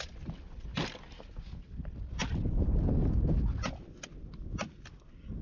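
Dry branches being chopped with a hand blade: sharp, cracking chops about once a second at irregular spacing. Wind rumbles on the microphone, strongest midway.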